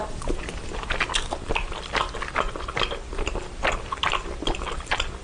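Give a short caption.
Close-miked, wet chewing of spicy tteokbokki rice cakes, with irregular mouth clicks and smacks.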